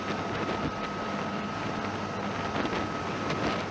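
AH-1Z Viper attack helicopter running on the ground and lifting off, a steady rush of rotor and turbine noise with a low hum and a thin high whine, while a second helicopter hovers nearby.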